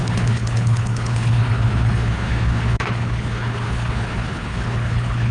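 Gas stove burner being lit: the push-and-turn igniter ticks rapidly for about a second and a half, over a steady low hum. A single click follows about two and a half seconds in.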